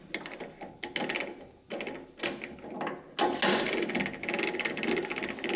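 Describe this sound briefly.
Metal clicks, scrapes and knocks from handling a three-jaw lathe chuck.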